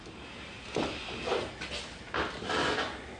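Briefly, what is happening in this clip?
Handling noise: a few sharp knocks or taps.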